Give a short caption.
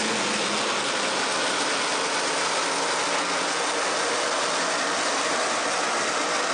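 A field of Tour-type modified race cars running at racing speed on a short oval, their V8 engines blending into a steady din.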